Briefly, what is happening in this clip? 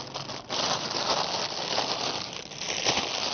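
Thin plastic bag crinkling and rustling continuously as it is handled, folded around a stack of flatbreads and pressed flat.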